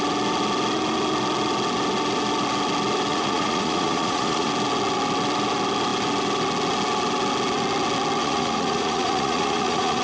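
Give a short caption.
1976 Mercury inline-six two-stroke outboard, cowling off, running steadily at an even speed.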